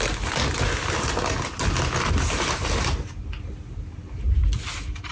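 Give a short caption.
Plastic bags of model kit sprues crinkling as they are handled and pushed aside.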